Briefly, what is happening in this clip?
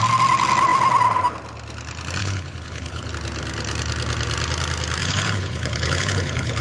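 Demolition derby car engine running.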